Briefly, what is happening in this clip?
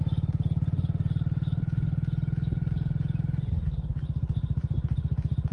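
Motorcycle engine running steadily with a fast, even putter.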